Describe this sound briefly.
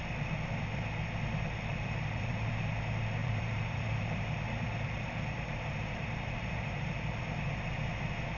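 Microlight trike's pusher engine and propeller droning steadily in flight, with wind noise.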